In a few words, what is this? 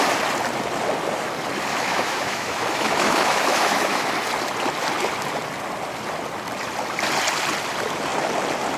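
ocean waves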